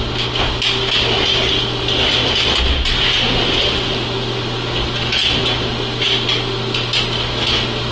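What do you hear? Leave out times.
Metal tools and parts clinking and knocking on a milling machine's table and rotary table setup, in irregular sharp taps, over a steady low hum.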